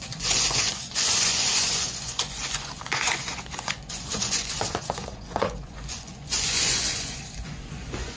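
Plastic snack packets and a plastic carrier bag crinkling as they are handled and laid on a wooden table, with a few light taps.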